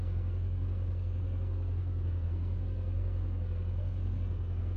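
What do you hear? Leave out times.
Ursus 902 tractor's diesel engine running steadily under load as it pulls a mounted plough through the soil, a constant low hum with no change in pace.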